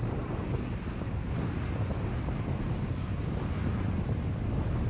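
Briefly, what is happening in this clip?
Wind buffeting the microphone on the bow of a motor yacht out on open water: a loud, steady, low rushing rumble mixed with the wash of the sea.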